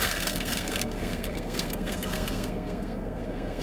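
Steady low rumble of a running car heard from inside the cabin, with paper and wrapper crinkling in the first second or two.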